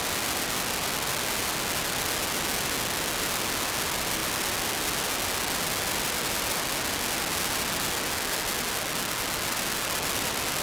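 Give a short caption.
RTL-SDR dongle's FM receiver putting out steady static hiss with no station audio coming through, even though it is tuned across the FM broadcast band: the receiver is failing to demodulate the stations it shows.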